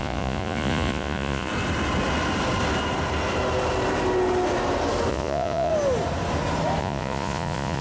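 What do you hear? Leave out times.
CSX diesel freight train passing close by.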